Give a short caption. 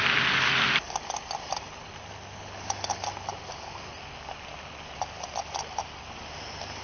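Water sloshing and small splashes as a largemouth bass is let go by hand in shallow water.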